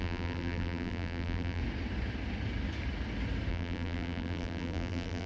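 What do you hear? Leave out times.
Steady rumble of road traffic, with buses and cars moving on the station's access roads.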